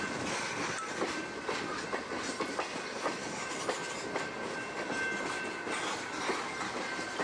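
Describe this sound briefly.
Railroad tank cars rolling past at close range: steel wheels clicking over the rail joints under a steady rolling rumble, with a thin steady high-pitched tone over it.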